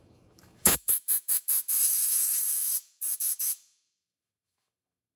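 A pressurised nozzle hissing in several short blasts and one longer blast of about a second, blowing out a grease passage clogged with dirt in a tractor lift-linkage fitting. It cuts off abruptly about three and a half seconds in.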